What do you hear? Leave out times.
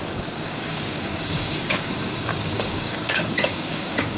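Caledonian Railway 0-4-4 tank engine No. 419 (55189) standing in steam, with a steady hiss of escaping steam that swells and fades over a low rumble.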